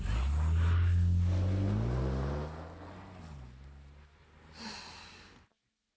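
An Audi saloon's engine pulling away, its pitch climbing as the car accelerates, then fading as it drives off. The sound cuts off abruptly about five and a half seconds in.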